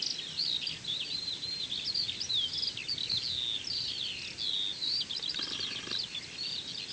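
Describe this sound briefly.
Songbirds singing in a dense, unbroken chorus of quick high chirps and trills, with a few faint low knocks now and then.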